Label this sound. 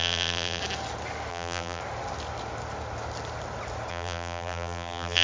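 sheep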